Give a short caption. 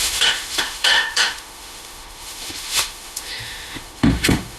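Metal-on-metal knocks and clicks as motorcycle steering yokes (triple clamps) are handled and fitted onto the steering stem and headstock. They come irregularly.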